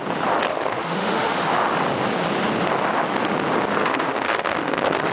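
Steady rush of wind and road noise from a Scania G420 truck moving at road speed, with wind buffeting the microphone.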